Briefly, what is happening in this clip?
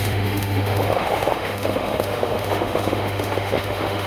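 Small twin-shaft shredder running empty: a steady electric-motor hum with a dense, rapid crackling clatter from the turning cutter discs.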